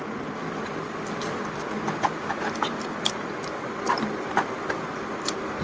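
A person chewing a mouthful of hot dry noodles, with faint, scattered wet mouth clicks and smacks.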